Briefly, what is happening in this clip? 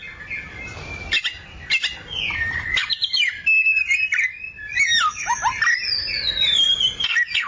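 Male oriental magpie-robin singing: a long, varied run of whistled notes with quick rising and falling glides and sharp clicking notes mixed in.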